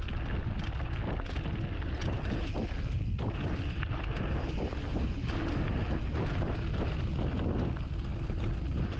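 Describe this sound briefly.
Wind buffeting a GoPro's microphone during a downhill mountain bike run, over the rumble of tyres on a dirt trail and knocks and rattles of the bike over bumps.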